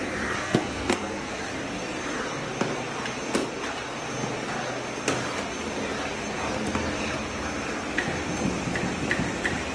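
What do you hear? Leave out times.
Vacuum cleaner running steadily as its floor nozzle is pushed across a tiled floor, with scattered clicks and knocks throughout.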